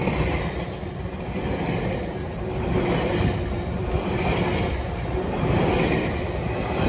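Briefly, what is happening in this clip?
GO Transit bilevel passenger coaches rolling past close by: a steady rumble of steel wheels with a clickety-clack over the rail joints.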